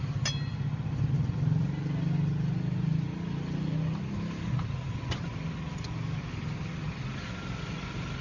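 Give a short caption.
Steady low rumble of passing street traffic, swelling louder at times.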